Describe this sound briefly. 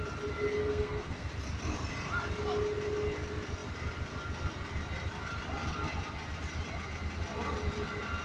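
Diesel engines of road rollers running steadily as they compact fresh asphalt: a rubber-tyred roller passing close and a drum roller working further off.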